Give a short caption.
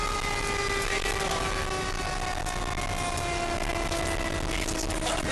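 A fire engine's siren winding down.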